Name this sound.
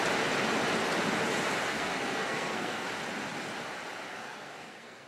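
electric train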